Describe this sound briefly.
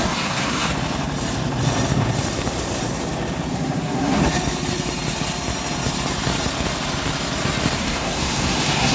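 Homemade band sawmill running and sawing old teak: a steady machine drone.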